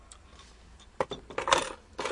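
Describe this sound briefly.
Glass marble-stoppered soda bottle being handled.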